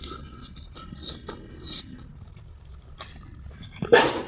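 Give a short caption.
Close-up eating sounds: fingers pressing rice and pork fat on a plate, and the mouth chewing, with faint clicks and soft smacks.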